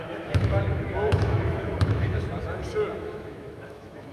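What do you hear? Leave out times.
A basketball being dribbled and bounced on a hardwood court during play, with players' voices calling out over it.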